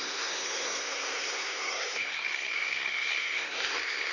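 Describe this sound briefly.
Angle grinder cutting into a solid cast-aluminum piece, its motor whine sagging and recovering again and again as the disc bites.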